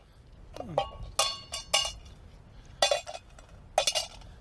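Small stones dropped one after another into an aluminium camping pot: about six sharp metallic clinks, each ringing briefly.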